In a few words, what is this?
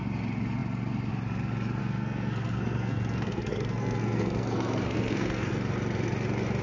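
power weeder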